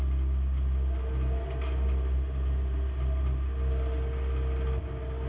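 Skid steer loader's engine running steadily at working revs, heard from inside the open cage cab. A steady higher whine joins about three and a half seconds in.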